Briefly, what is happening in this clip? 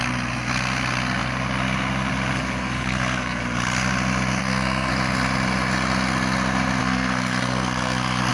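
A Yanmar YM3000 tractor's three-cylinder Yanmar 3T84 diesel runs steadily while towing a round baler.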